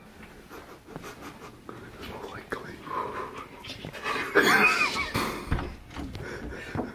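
Out-of-breath young men panting and whispering, with a loud burst of stifled laughter about four and a half seconds in.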